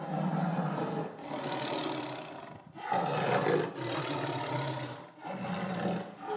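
Lion roaring: a string of about six rough calls, each a second or so long, with short breaks between.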